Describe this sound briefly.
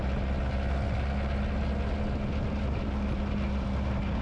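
Dune buggy engine running as the buggy drives.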